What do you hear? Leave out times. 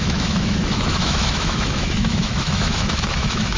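Steady wind buffeting a helmet-mounted GoPro's microphone as a mountain bike rides downhill, a heavy low rumble, with tyre noise from rolling over a leaf-covered dirt trail.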